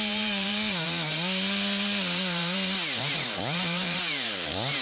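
Stihl MS 500i fuel-injected two-stroke chainsaw running at full throttle, cutting through a standing poplar trunk to fell it. Its pitch holds steady at first, then dips and recovers several times in the last couple of seconds.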